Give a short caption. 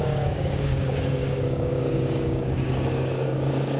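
Sport motorcycle engines running hard as the bikes ride through curves.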